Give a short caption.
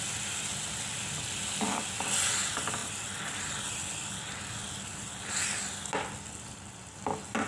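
Homemade cream (malai) sizzling steadily as it melts in a pan over a medium flame.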